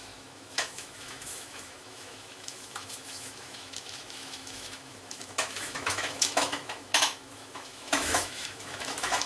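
Scattered small clicks and clinks with cloth rustling as a person sits down and settles into a cloth-draped armchair, a few at first and a quick cluster in the second half, over a steady low hum.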